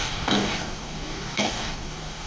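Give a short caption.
Marinated chicken pieces and onions sizzling steadily as they fry in oil in a pan, with a few short scrapes and knocks of a spoon stirring them.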